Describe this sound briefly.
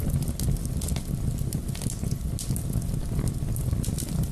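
Wood log fire burning in a fireplace: irregular sharp crackles and pops over a steady low rumble of flames.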